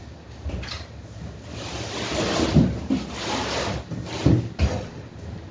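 Cardboard packaging being handled and moved about: a rustling, scraping noise through the middle with several dull thumps.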